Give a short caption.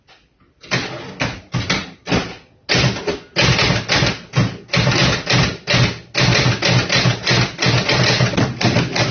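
Olivetti Lexikon 80 manual typewriter being typed on: a fast, continuous run of keystrokes.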